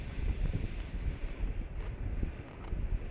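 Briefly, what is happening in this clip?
ER2R electric multiple unit running at speed, heard from inside the carriage: loud, steady running noise from the wheels and rails, with repeated clicks of the wheels over the rail joints.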